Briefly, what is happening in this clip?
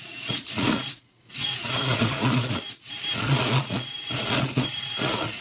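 DeWalt 20V cordless drill boring into a wooden door through a lock-fitting jig.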